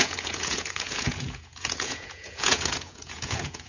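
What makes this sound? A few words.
cellophane bag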